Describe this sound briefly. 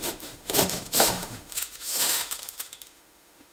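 Kitchen handling clicks.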